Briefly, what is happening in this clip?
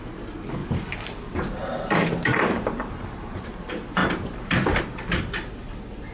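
A door being opened and handled, with footsteps.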